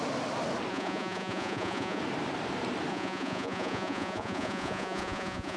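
River rapids rushing over rocks: a steady, even roar of whitewater.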